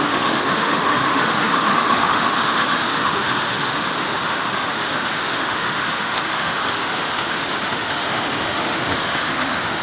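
Model railway train running along the track: a steady whirring rumble of small wheels on rails and the motor, with a few faint clicks over the pointwork.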